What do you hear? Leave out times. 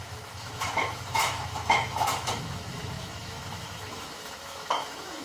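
Pork chops sizzling in a frying pan on a gas stove.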